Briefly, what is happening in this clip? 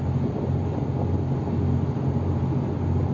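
Diesel engines of a landing-craft cargo vessel running steadily under way, a loud, even low drone, with a few faint clicks over it.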